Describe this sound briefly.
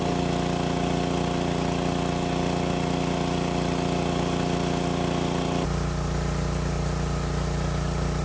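Small engine-driven water pump running steadily while it pumps water out through a hose.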